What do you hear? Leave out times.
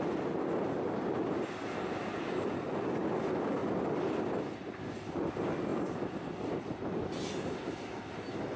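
Wheel loader's diesel engine running as its bucket pushes a load of rock and dirt, with stones scraping and tumbling.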